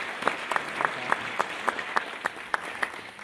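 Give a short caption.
Audience applauding.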